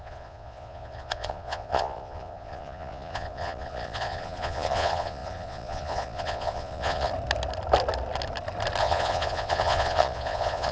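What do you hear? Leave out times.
Trek Top Fuel 9.8 full-suspension mountain bike riding downhill on a loose gravel road: steady tyre noise and rattling, with wind on the microphone.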